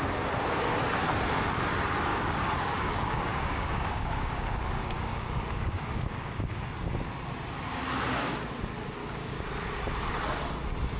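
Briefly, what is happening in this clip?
Motor vehicle and road noise.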